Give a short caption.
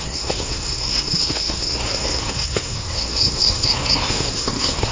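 Insects chirping: a steady high-pitched whine with repeated runs of rapid high chirps, over faint footsteps in grass.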